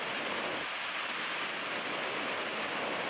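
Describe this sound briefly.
Mountain stream rapids: white water rushing steadily over and between moss-covered boulders.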